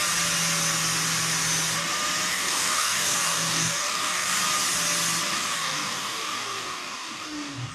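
Handheld rotary cutting tool cutting through steel bolt ends: a steady high whine with hiss. It is switched off about five and a half seconds in and winds down, its pitch falling and fading.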